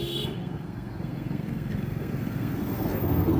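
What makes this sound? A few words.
road traffic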